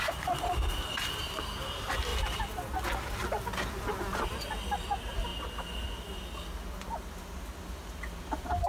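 Domestic chickens clucking quietly, a few short scattered clucks. A faint thin high tone comes and goes twice in the first part.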